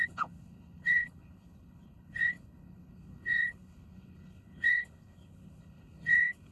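Grey francolin calling in a series of six short, high whistled notes, each rising slightly at its end, spaced about a second apart, with a quick downward-sliding whistle just after the first note.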